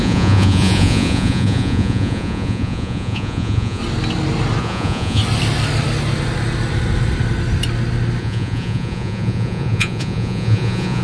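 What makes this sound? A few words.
vehicle engine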